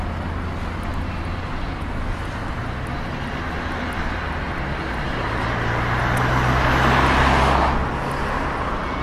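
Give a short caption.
Street traffic: the steady low hum of engines.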